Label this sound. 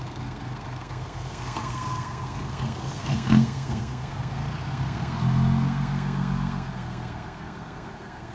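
dump truck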